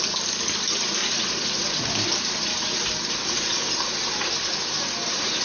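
Chicken pieces deep-frying in hot oil in a large pot, giving a steady sizzle.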